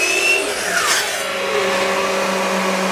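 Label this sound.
miter saw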